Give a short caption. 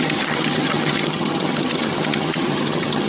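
Food frying in a pan: a steady sizzle full of small crackles and pops.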